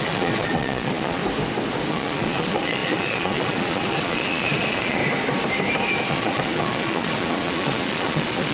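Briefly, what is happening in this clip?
A river-rapids raft climbing the ride's conveyor lift ramp.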